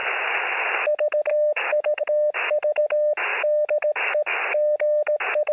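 Morse code heard over a radio receiver: a steady tone around 600 Hz keyed in short and long elements, with radio hiss filling the gaps. Before the code starts, about a second of hiss alone.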